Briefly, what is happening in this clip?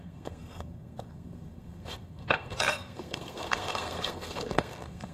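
Small metal spoon clinking against a stainless-steel mixing bowl.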